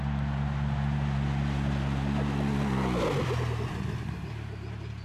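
Polaris RZR Pro XP side-by-side running flat out with its turbocharged twin-cylinder engine as it approaches and passes close by at speed. The engine note climbs slightly, drops sharply in pitch about three seconds in as it goes past, then fades as it moves away.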